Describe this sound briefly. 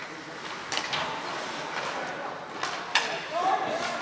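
Ice hockey game play: sharp knocks of sticks, puck and boards all through, with players shouting.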